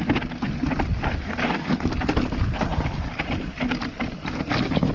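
Mountain bike descending a rocky singletrack: tyres rolling over loose stones while the bike rattles, in a dense run of irregular clicks and knocks.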